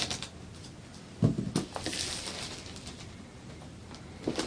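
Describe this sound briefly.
Clear plastic shrink-wrap crinkling and crackling in bursts as it is cut and peeled off a cardboard iPad 2 box, with a couple of soft thumps as the box is handled and turned over.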